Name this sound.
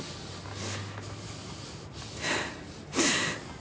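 breathing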